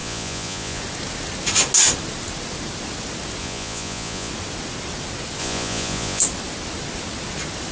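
A short, crisp snip about one and a half seconds in and a fainter click later, over quiet room tone: a blade cutting into the leathery shell of a ball python egg.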